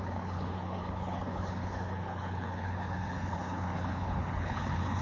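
Speedboat engine running at speed across open water: a steady low drone with a faint whine above it, growing slightly louder.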